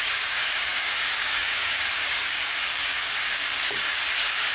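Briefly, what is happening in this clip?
Thin-sliced pork neck sizzling in a hot frying pan.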